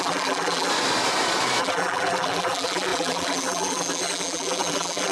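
Hong Kong electric tram running along its street track, heard from on board as a steady rolling rumble of wheels on rail. A faint high wheel squeal comes in briefly about three and a half seconds in.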